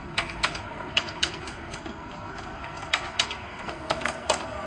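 An H0 model train running on the layout, its wheels giving light, irregular clicks over the rail joints, several of them in quick pairs.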